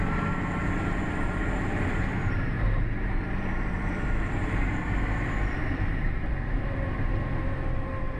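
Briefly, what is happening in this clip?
Massey Ferguson 6499 tractor's six-cylinder diesel engine running steadily, heard from inside the cab, with a faint whine that drifts slowly in pitch.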